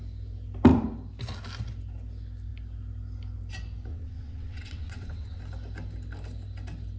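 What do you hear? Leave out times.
Steel parts knocking and clinking as a flat steel link bar is handled against a metal frame.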